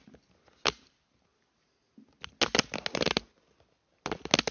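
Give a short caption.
Handling noise from the recording device being picked up and moved: several bursts of crackly rubbing and clattering right on the microphone.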